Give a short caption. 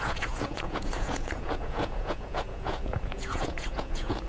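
Biting and crunching of a frozen ice pop, a quick, irregular run of crisp cracks as the ice breaks between the teeth and is chewed.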